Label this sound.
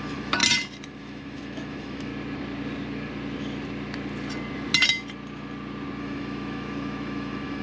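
welder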